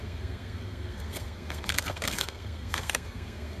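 Plastic parts bag crinkling in a run of short crackles for about two seconds as it is handled and turned over, over a steady low hum.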